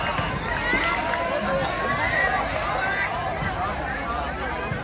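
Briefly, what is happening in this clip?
A volleyball being struck by hands during a rally.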